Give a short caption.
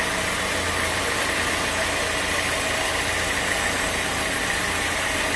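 Band sawmill running with its blade cutting lengthwise through a large teak slab, a steady mechanical drone with the hiss of the cut.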